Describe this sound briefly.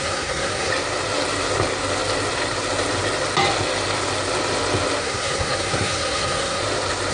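Ground beef with onion and garlic sizzling steadily as it fries in a stainless steel pot, stirred with a wooden spatula that knocks sharply against the pot a few times.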